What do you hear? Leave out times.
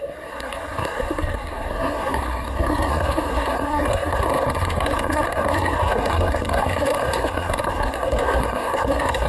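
Mountain bike rolling fast down a dirt forest trail: tyres rumbling on the ground and the bike rattling and clicking over roots and stones.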